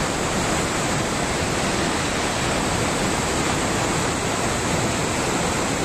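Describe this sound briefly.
A river in flood, its muddy water rushing past in a steady, loud, even rush.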